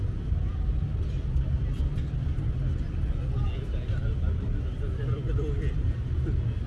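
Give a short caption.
Busy outdoor city ambience: a steady low rumble with passers-by talking.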